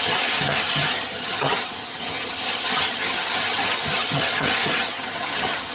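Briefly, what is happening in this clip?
Diced eggplant and tomato sizzling in oil in a frying pan as a spatula stirs them around, with scattered clicks and scrapes of the spatula against the pan.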